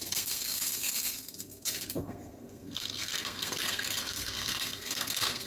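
Hand-twisted salt and pepper grinder mill grinding over vegetables, in two spells with a pause of about a second and a half between.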